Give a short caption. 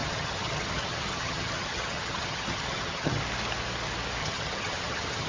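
Steady, even hiss.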